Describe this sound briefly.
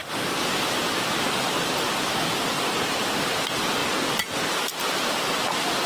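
Meat cleaver chopping pork ribs on a wooden chopping block.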